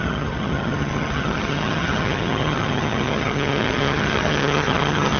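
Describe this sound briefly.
Steady city street traffic, with a motor vehicle passing close by.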